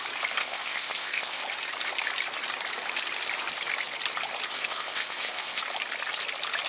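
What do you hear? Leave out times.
Many thin streams of water trickling and splashing from the water-fed leaves of a copper tree water feature: a steady hiss with a constant patter of small splashes.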